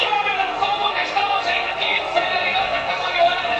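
Speech heard in the background, most likely the televised football match commentary playing in the room, continuous and somewhat muffled over a low steady haze.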